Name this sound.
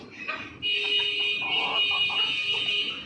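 buzz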